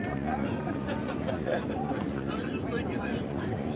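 Background voices talking over a steady, dense rumble of racing engines.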